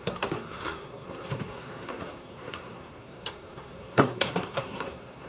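Small plastic clicks and light handling sounds as the brittle retaining tabs are released and a 128 KB memory module is worked out of its slot in an IBM PC Convertible. Two sharper clicks come about two-thirds of the way through.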